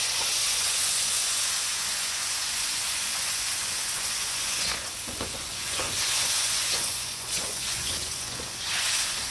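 Stainless steel wok of fermented wild boar meat hissing and sizzling steadily after a splash of water is poured into the hot pan. From about halfway, a spatula scrapes and knocks against the wok several times as the meat is stirred.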